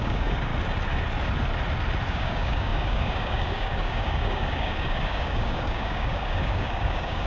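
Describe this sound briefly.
Steady wind rush over an action camera's microphone with the low rumble of a speed trike's wheels rolling downhill on asphalt at speed.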